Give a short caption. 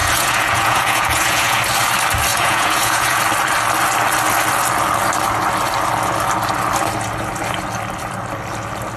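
Ground pork sizzling and crackling in hot oil in a nonstick wok, with scattered clicks.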